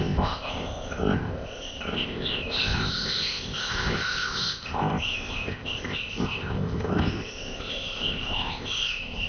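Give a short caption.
A litter of piglets squealing constantly while suckling at a sow, with lower pig grunting underneath.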